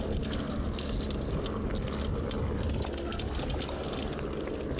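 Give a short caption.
Mountain bike descending a dry dirt trail at speed: a steady rush of tyres on dirt and moving air, with constant rattling and clicking from the bike over bumps.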